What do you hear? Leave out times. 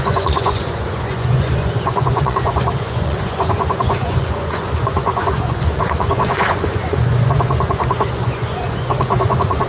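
Greylag goose grazing at close range.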